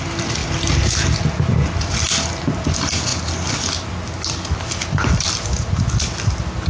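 Plastic spoon stirring white glue and slime activator in a plastic bowl: irregular soft wet squishing with scattered light clicks of spoon on bowl.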